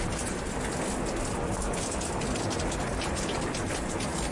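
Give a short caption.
Steady rain falling, with many separate drops heard.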